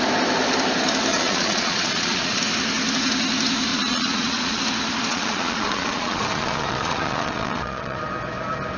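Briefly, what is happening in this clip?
G-scale LGB New York Central F7 model diesel train running along garden track: a steady diesel-engine rumble with the rolling of the wheels on the rails.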